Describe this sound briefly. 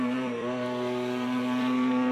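Engine of a Corvus radio-controlled aerobatic model plane running on the ground with its propeller turning.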